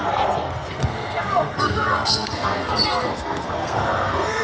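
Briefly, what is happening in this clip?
A basketball bouncing on a gym floor during a game, mixed with indistinct players' and spectators' voices echoing in a large hall, with a few sharp knocks.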